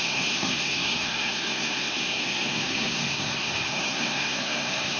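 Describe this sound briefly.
A large band sawmill running steadily, giving an even high-pitched hiss over a low steady hum as the blade runs through timber.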